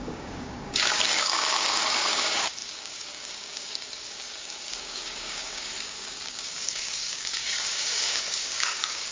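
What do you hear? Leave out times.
Beef steak sizzling in oil on an electric grill pan.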